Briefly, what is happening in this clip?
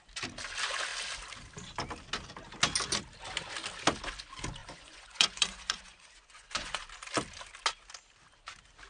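Water splashing and sloshing as a freshly caught fish is landed and handled at a fishing boat, with scattered sharp knocks and clicks.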